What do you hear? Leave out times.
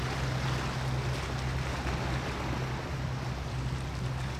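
Steady low drone of a ship's engine, with wind and water noise rushing over it.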